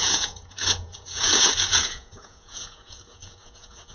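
Metallic foil transfer sheet crinkling and rubbing against the adhesive-coated purse as it is handled: several short rustling strokes, the longest a little over a second in, then fainter ones.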